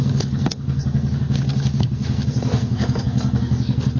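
Small engine running steadily at a fast, even pulse, with a few sharp knocks.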